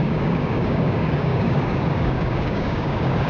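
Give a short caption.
Jaguar! steel roller coaster train running along its track, a steady loud rumble of the wheels on the rails.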